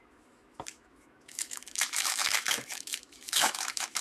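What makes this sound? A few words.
card pack wrapper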